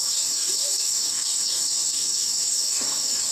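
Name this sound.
rooster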